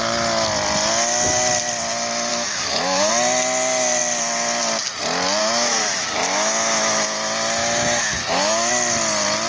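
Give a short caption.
Husqvarna 128R strimmer's small two-stroke engine running as its nylon-line trimmer head cuts grass.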